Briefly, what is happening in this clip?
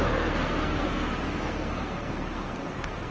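A car driving past close by on the road.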